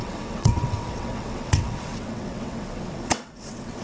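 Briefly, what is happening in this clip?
A wooden muddler and lime wedges knocking against a glass mixing bowl as limes and mint leaves are muddled.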